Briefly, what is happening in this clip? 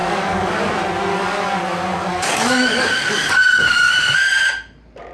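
DJI Phantom 3 Advanced quadcopter's motors and propellers spinning up and running steadily.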